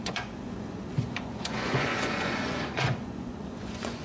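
A disc clicking into place on a DVD player's open tray, then the tray motor whirring shut for about a second and ending in a clunk.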